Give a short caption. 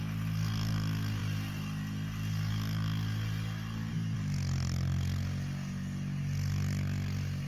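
ATV engine revving up and down while spinning donuts in snow.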